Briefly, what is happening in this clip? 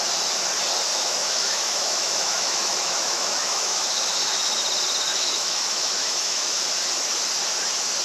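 Steady chorus of insects in a rice field, a continuous high-pitched hum over a soft, even background hiss.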